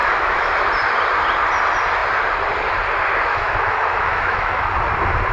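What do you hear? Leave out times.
Steady outdoor rushing ambience under a storm sky.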